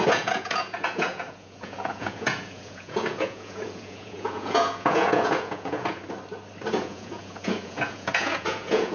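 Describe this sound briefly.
Metal trays, serving dishes and cutlery clattering and clinking against each other as they are hand-washed and stacked at a sink.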